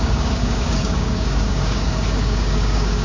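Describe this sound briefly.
Scania N230UB OmniCity single-deck bus's diesel engine running with a steady low drone, heard from on board, with a few short rattles or clicks over it.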